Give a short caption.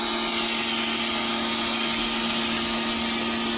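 Electric motor of a cleaning machine running at a steady pitch under a loud hiss.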